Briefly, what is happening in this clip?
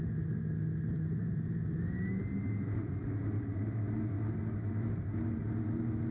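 A racing hydroplane's engine running hard, heard from on board the boat.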